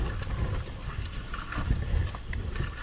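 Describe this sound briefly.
A gusty low rumble on board a boat at sea, with wind on the microphone and a few knocks.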